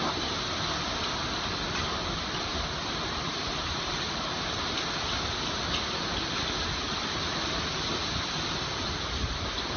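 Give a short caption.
Hurricane-force wind and wind-driven rain, a steady rushing noise, with gusts buffeting the microphone in a low, rumbling flutter.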